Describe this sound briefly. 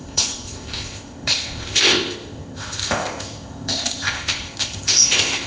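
Footsteps crunching over debris on a littered floor.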